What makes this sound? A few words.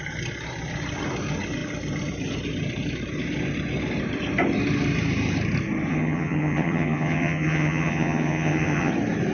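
crane engine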